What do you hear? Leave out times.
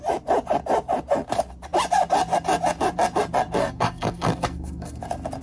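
Hands rubbing and squeezing filled rubber balloons.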